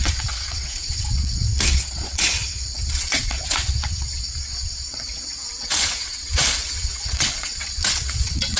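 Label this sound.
knocks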